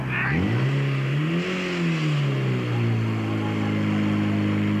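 Portable fire pump's engine revving up, its pitch climbing and falling over a couple of seconds before it settles at a steady high speed, pumping water out to the hose lines.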